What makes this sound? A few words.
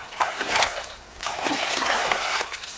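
water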